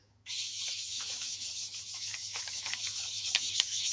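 Blending brush rubbed in small circles over white cardstock, laying ink onto the paper: a steady scratchy hiss with small ticks, starting about half a second in after a light tap.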